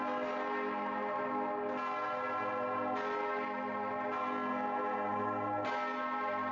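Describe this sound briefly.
Full peal of six bronze church bells (tuned A-flat, C, E-flat, F, G, B-flat) swinging and ringing together, heard up close inside the belfry. The strokes overlap at uneven intervals over a steady low hum.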